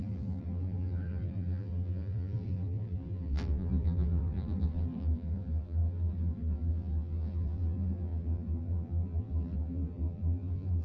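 Low, steady rumble inside a moving Cablebús gondola cabin. A sharp click comes about a third of the way in, and the rumble grows louder after it.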